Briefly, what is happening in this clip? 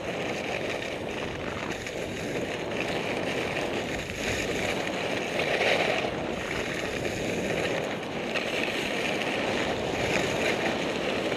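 Skis sliding and scraping over hard, icy snow on a downhill run, with wind rushing over the microphone. The scrape swells several times as the edges bite into the turns.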